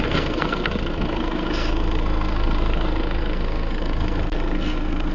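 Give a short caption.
Land Rover Freelander engine running steadily at low speed, a constant low hum.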